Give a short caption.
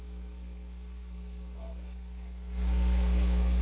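Steady electrical mains hum with a stack of overtones in the recording's audio feed, where the sermon's speech has dropped out.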